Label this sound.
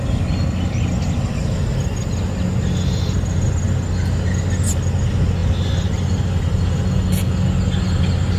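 motor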